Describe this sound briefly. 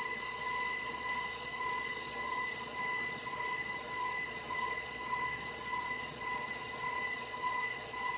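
Stand mixer motor running with a steady whine as its flat beater beats eggs into pound cake batter.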